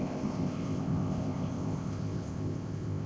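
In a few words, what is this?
traffic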